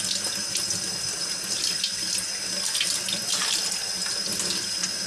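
Kitchen tap running steadily into a stainless steel sink, the stream splashing over hands rinsing squid tentacles, with a few short ticks.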